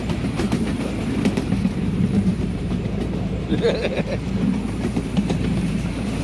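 Miniature ride-on train running along its track, heard from on board: a steady low rumble with scattered clicks from the wheels and cars.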